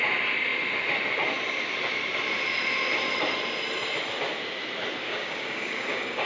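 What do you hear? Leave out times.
LNER Class 800 Azuma train moving past along the platform, with a steady rolling noise of wheels on rail, a high steady whine and faint clicks of the wheels over the rail joints.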